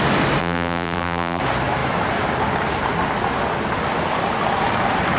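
Steady heavy spring rain pouring down, an even hiss of water falling on the ground and surfaces.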